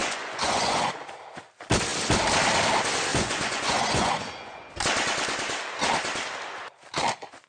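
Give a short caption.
Automatic gunfire in long, rapid bursts.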